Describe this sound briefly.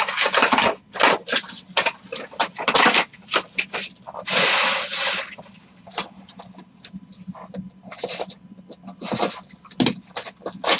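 2020 Bowman Chrome trading-card packs being torn open, in a string of short, irregular tearing and crinkling noises as wrappers are ripped and cards handled. A faint steady low hum runs underneath.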